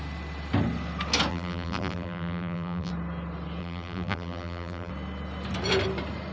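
Tractor diesel engine running steadily, with a few sharp knocks and clanks on top.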